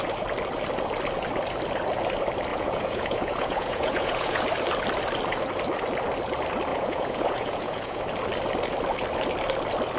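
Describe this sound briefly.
Water running and trickling steadily into a bath, a continuous even flow.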